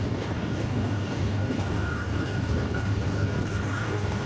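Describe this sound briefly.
Norfolk Southern diesel freight train passing close by, with a steady low rumble.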